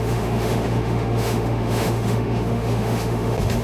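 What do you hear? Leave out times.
Motorhome over-cab bunk bed being slid out and its mattress handled.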